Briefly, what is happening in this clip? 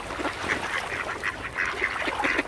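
Mallard ducks quacking.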